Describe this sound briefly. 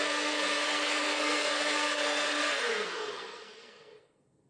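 Personal bullet-style blender running at full speed with a steady whine, blending a thick drink of soup, honey, peanut butter and water.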